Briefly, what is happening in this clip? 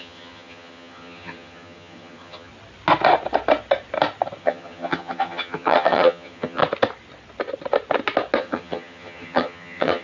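Cellophane-wrapped toffees rustling and clattering against hard plastic as they are handled in a plastic lunch box and tipped into a plastic toy dump truck's bed. It comes in bursts: a few short rustles.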